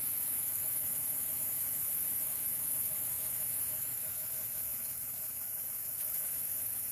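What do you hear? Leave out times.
Pickup truck dashboard chime beeping repeatedly.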